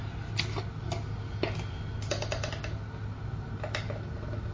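A few light clicks and taps as a spice jar is picked up, opened and handled, over a steady low hum.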